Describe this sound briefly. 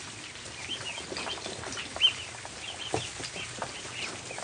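Many ducklings peeping at once: a steady chorus of short, high, overlapping peeps.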